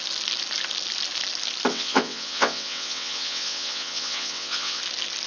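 Sliced sausage sizzling on a hot Skottle steel cooking disc, a steady frying hiss. Three sharp knocks stand out about one and a half to two and a half seconds in.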